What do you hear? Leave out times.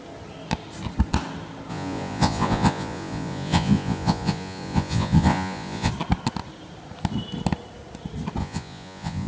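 Aari hook needle punching in and out of fabric stretched on an embroidery frame while working gold zari chain stitch.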